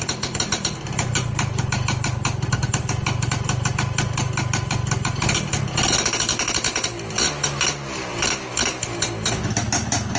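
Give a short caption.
Two-stroke single-cylinder Yamaha 125ZR engines with barrel-type aftermarket exhausts, revved on the stand in repeated blips. Between the blips they fall back to a fast, sharp popping idle. Two bikes are heard in turn.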